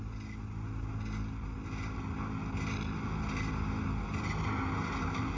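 Engine noise running steadily, a low hum under a constant rushing noise.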